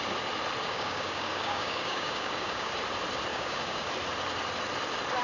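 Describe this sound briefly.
City-bus diesel engine of an NJ Transit NABI 40-SFW running in street traffic.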